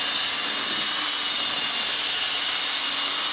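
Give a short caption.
Handheld power drill running steadily, spinning a foam Mothers PowerBall polishing ball against a plastic headlight lens.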